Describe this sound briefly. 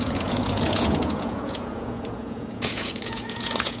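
Packs of plastic-wrapped bar soap being handled and set into a perforated plastic organizer tray: repeated small clicks, taps and wrapper crinkles.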